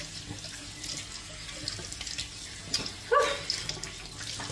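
Tap water running into a bathroom sink, with small splashes as a cloth is rinsed and faces are washed. A brief vocal sound cuts in about three seconds in.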